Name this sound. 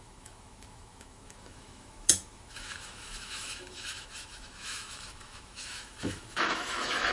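paper towel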